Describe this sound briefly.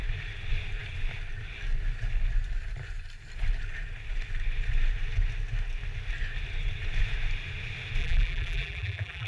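Wind buffeting a helmet-mounted camera's microphone, mixed with tyres rolling and rattling over a dirt trail during a fast downhill mountain-bike descent.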